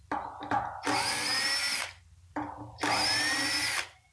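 Cordless drill/driver backing screws out of a metal cover: two runs of about a second each, the motor whine rising as it spins up, each run preceded by a few short trigger blips.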